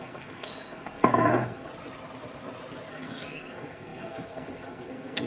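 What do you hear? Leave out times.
Choy sum stir-frying in a wok: a low sizzle.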